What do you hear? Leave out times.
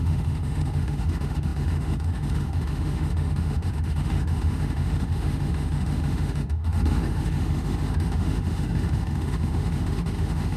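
Square-body Chevrolet pickup's engine running as the truck pulls up onto a wooden flatbed trailer.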